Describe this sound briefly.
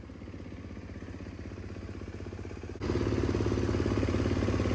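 2020 Kawasaki KX450's 449 cc single-cylinder four-stroke engine running steadily.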